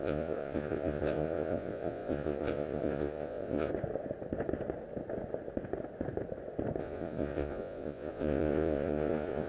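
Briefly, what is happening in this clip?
New Year fireworks going off from many directions at once: a dense, continuous barrage of pops, crackles and bangs.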